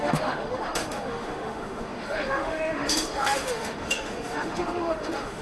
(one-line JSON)
{"title": "night streets, Venice - night walk", "date": "2015-05-06 22:46:00", "description": "spring night, people talking, stony streets, walking ...", "latitude": "45.43", "longitude": "12.33", "altitude": "6", "timezone": "Europe/Rome"}